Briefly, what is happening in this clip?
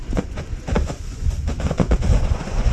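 Sledge sliding down a packed-snow run, a steady low rumble with a rapid, irregular clatter of small knocks and scrapes as it runs over the bumpy snow.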